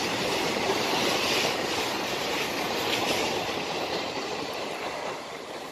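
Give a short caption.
Freight train of oil tank wagons rolling past close by: a steady rumble of wheels on rail with clickety-clack over the rail joints.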